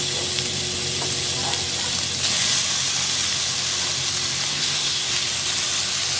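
Thin slices of raw beef sizzling in hot oil in a nonstick wok. The sizzle grows louder about two and a half seconds in, and near the end tongs push the meat around the pan.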